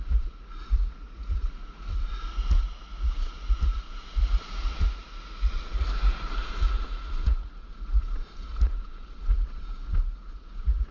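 Stand-up paddleboard being paddled out through whitewater. Low, even thumps come about three every two seconds over the rush of foaming surf, and the surf swells in the middle.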